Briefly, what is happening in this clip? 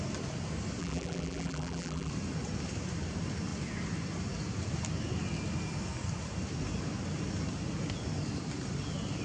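Steady low outdoor rumble, even throughout, with a few faint short high whistles over it.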